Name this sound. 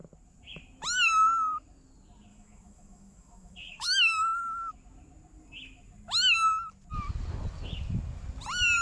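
kitten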